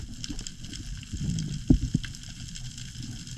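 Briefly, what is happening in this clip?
Underwater sound through a diver's camera: a steady high hiss with muffled water movement and a few faint clicks.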